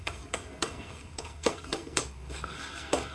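Shaving brush working soap lather over the face, heard as faint, irregular soft clicks and rustles.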